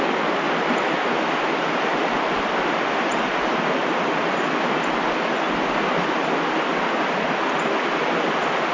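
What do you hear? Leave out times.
Steady rush of a creek's flowing water, an even hiss that does not change, with a few faint high ticks here and there.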